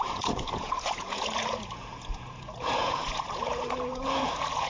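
Swimming-pool water lapping and trickling, with small splashes and drips as swimmers move about in it.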